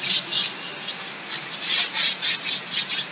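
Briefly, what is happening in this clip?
A duster wiping chalk off a chalkboard.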